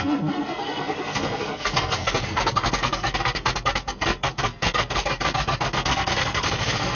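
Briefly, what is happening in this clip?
1977 GMC truck's cold 400 small-block V8 being started.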